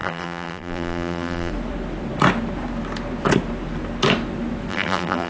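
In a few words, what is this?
slime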